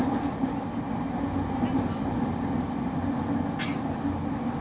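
Running noise heard inside a JR East 209 series electric train's motor car: a steady rumble of wheels on rail and traction motors, with one brief sharp click about four seconds in.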